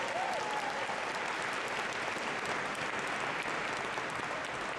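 Audience applauding, a dense spread of clapping that eases off slightly near the end.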